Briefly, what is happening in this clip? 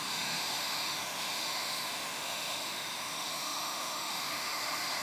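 Hand rubbing and pressing on a vinyl dashboard pad.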